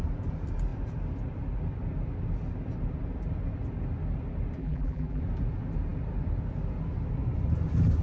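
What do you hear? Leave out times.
Steady low rumble of a car driving, heard from inside the cabin.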